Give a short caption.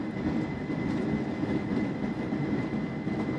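Boeing 747 jet engines spooling up to takeoff thrust, heard inside the cabin during the takeoff roll.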